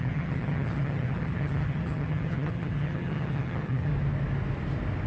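Steady low motor hum under a noise haze, with a few faint scrapes and taps of metal spatulas on the frozen ice cream pan.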